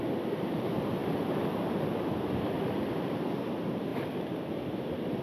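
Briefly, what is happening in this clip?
Sea surf breaking and washing onto a sandy beach, with wind buffeting the microphone in a steady loud rush.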